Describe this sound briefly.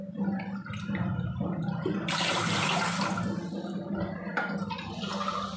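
Water poured from a plastic bottle into a steel tumbler and emptied into a cooker pot of washed rice, a cupful at a time.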